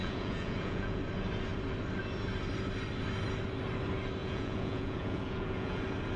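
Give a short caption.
Freight train rolling up a grade: diesel locomotives running under load with the steady rumble of empty coal cars on the rails.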